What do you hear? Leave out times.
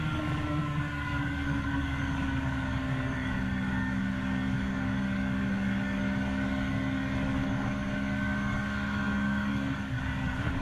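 A Triumph sports motorcycle's engine under way, recorded on board with constant wind rush.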